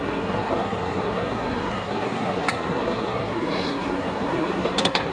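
Steady rushing noise of a large drum fan blowing. A few light clicks and knocks come in the second half, the loudest near the end, as the motorcycle is handled.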